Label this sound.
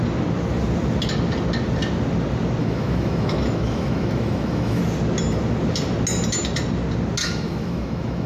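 hand tools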